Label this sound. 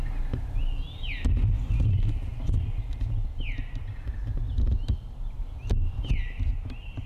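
turkey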